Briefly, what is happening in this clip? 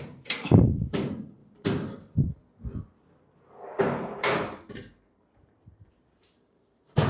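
A steel filing-cabinet drawer on its metal telescopic slides being handled and worked into the cabinet body: an irregular series of metal clunks, knocks and rattles.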